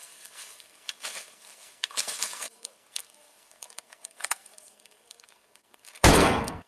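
Footsteps crunching and rustling through dry fallen leaves. About five and a half seconds in, a loud burst of rifle gunfire lasting about half a second, then one more short shot.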